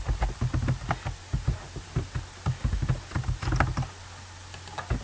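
Computer keyboard typing: irregular key clicks with dull thumps, thinning out about three and a half seconds in over a low steady hum.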